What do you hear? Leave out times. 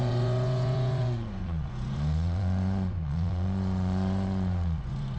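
Front-end loader engine working through a loading cycle, its revs rising and falling as the machine backs off, fills its bucket with loam and drives back toward the truck.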